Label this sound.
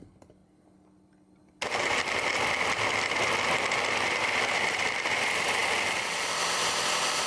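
blender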